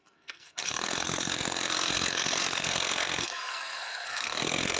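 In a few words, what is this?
demolition hammer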